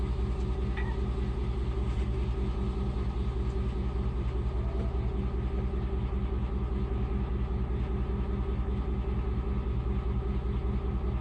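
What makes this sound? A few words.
engine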